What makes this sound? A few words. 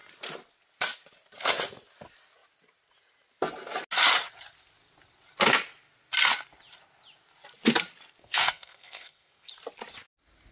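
knocks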